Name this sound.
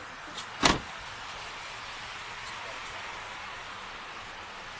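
car door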